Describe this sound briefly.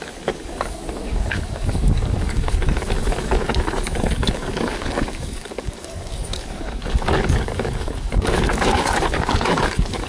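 Mountain bike riding down a rocky trail: tyres and frame clattering over rocks and roots in a continuous, irregular rattle, with a deep rumble underneath.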